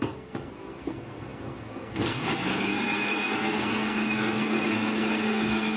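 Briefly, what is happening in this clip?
Electric mixer grinder (Jaipan) running, grinding a thick green chutney in its steel jar.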